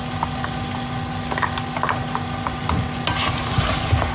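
Wooden spatula stirring thick coconut paste into simmering chicken masala in a pressure pan, with a faint sizzle and scattered light scrapes and taps against the pan, over a faint steady hum.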